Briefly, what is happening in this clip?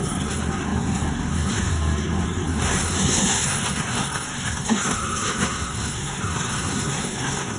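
ASV RT-135 compact track loader running a forestry mulcher head, its engine working steadily under shifting load with a grinding hiss from the mulching drum.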